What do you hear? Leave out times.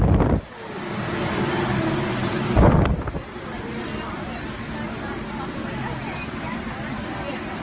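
Air from a large industrial floor fan buffeting the microphone in several loud rumbling gusts, over a steady hum.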